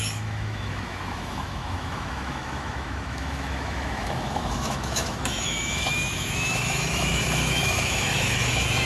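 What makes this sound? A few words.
soda dispenser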